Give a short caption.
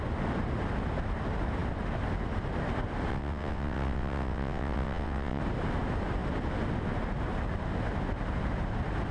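Steady wind rush over the microphone of a camera riding on a moving motorcycle, mixed with engine and road noise.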